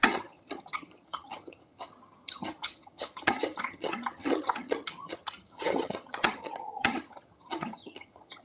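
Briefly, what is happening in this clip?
Close-up chewing and biting of a mouthful of rice, dal curry and chicken liver eaten by hand, with wet mouth clicks and lip smacks coming irregularly and an occasional crunch.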